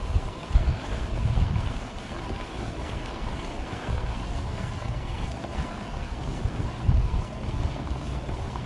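Wind rushing over an action camera's microphone and mountain bike tyres rolling over a dirt trail on a fast descent, with low gusts of wind buffeting near the start and again about six and a half seconds in.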